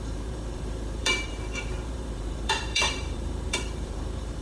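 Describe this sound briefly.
A spoon clinking lightly against a glass jar of coconut milk yogurt as it is stirred.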